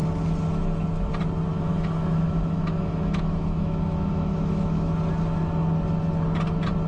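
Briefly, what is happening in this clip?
Excavator engine and hydraulics running under load, driving a boom-mounted brush mower head through dry ditch grass and reeds, heard from inside the cab. A steady drone with a held whine, and scattered sharp ticks.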